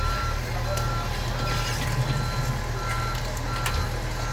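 Road-rail excavator's diesel engine running steadily, with its warning alarm beeping evenly at about three beeps every two seconds.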